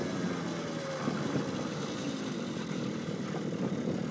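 Small 50cc pit bike engine running while riding; its pitch drops over the first second or so as the throttle eases, then holds steady, with wind noise over the microphone.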